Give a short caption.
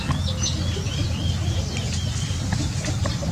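Birds chirping.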